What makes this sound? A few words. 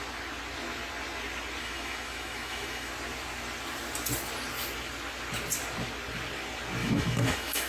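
phone taps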